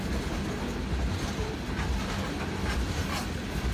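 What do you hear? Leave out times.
Empty coal train's hopper cars rolling past: a steady rumble of steel wheels on the rails with repeated clacking over the joints.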